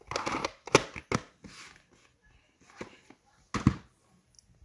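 A VHS cassette and its plastic case being handled: a brief rustle, then a few sharp plastic clacks, the loudest about a second in and another near four seconds.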